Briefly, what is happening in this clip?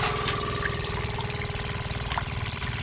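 A small motor running steadily, with a dense low hum and a faint held whine, broken by a few light clicks and taps.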